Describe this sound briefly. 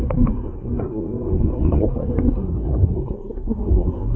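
Muffled underwater sound picked up by a submerged camera: an irregular rumbling wash of water moving against the case and bubbling, with occasional sharp clicks and knocks.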